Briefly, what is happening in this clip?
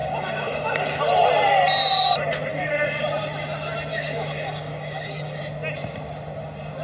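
Players' shouts carrying around an empty football stadium over a steady low hum.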